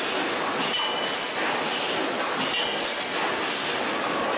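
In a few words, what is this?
packing machine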